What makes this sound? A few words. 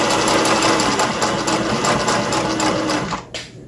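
sewing machine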